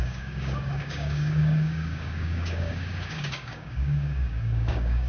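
A low mechanical drone made of several steady low tones, like an engine running, which drops out briefly a little past the middle and then resumes. A few light clicks and knocks can be heard as a bicycle is handled.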